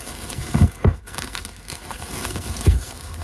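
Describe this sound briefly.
Packaging crinkling and rustling as a boxed Blu-ray set is unwrapped and lifted out.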